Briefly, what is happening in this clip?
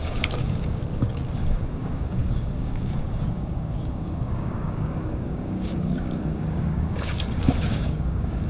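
Wind rumbling steadily on the microphone, with scattered clicks and rustles from an ultralight spinning reel and rod being worked while a hooked fish is played.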